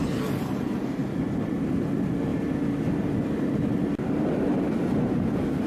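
Motorbike riding along at a steady speed: the small engine running evenly under a rush of wind and road noise.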